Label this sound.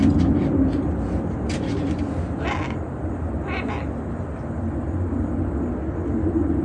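parrot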